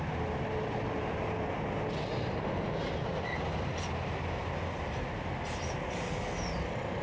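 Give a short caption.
Heavy diesel lorries passing close by: a steady engine drone with tyre noise.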